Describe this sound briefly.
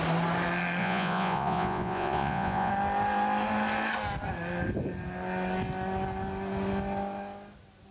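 Two rally car engines revving hard as the cars drive through tight tarmac bends, one after the other.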